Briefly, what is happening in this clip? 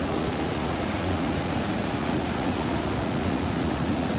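Steady rushing of a mountain river running over rocks and through rapids.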